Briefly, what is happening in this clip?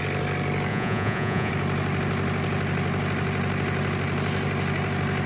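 Reconditioned Denyo generator set's diesel engine running steadily at constant speed after a successful restart, a loud, even hum with no change in pitch.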